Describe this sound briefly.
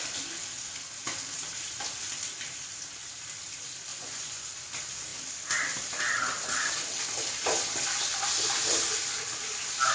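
Masala-coated fish shallow-frying in coconut oil in a pan, a steady hiss of sizzling, with a few sharp clinks and scrapes of a metal spatula as the pieces are turned and lifted out.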